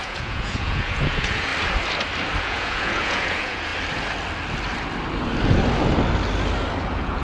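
Wind rushing over a bike-mounted camera's microphone, with tyre noise on asphalt, as a racing bicycle rides at speed. The rush swells louder about two-thirds of the way in.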